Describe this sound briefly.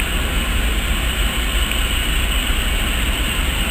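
Steam tank locomotive moving slowly along the track: a steady rumble and hiss, with a couple of faint clicks.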